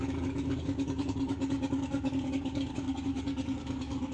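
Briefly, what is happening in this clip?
Mercury 200 2.5L V6 two-stroke outboard running steadily at a low, even speed.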